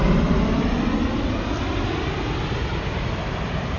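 V-22 Osprey tiltrotor flying past low, its rotor and engine noise falling in pitch and slowly fading as it moves away.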